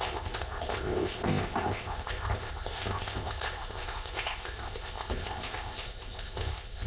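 A silicone spatula stirs thick, boiling brigadeiro of condensed milk and jabuticaba jam in an aluminium pan, with soft scrapes and small bubbles popping; the mixture is nearly at the brigadeiro stage and close to spattering. One much louder sharp knock comes about a second in.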